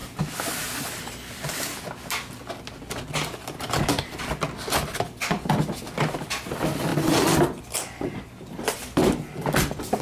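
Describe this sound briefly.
A cardboard box being unpacked by hand.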